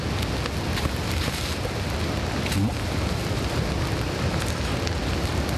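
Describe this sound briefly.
Monjayaki batter sizzling on a hot griddle plate over a wood fire: a steady frying hiss with scattered small crackles and clicks.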